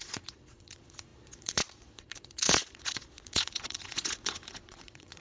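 A sealed plastic trading-card top loader being handled and opened by hand: irregular crinkling and clicking of plastic, with a louder rip about two and a half seconds in.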